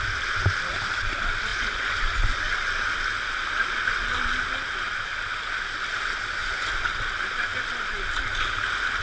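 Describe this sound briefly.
Whitewater rushing steadily around a kayak running river rapids.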